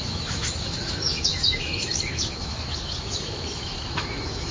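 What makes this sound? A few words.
insects and bird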